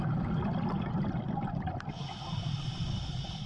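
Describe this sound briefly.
Scuba diver breathing underwater through a regulator.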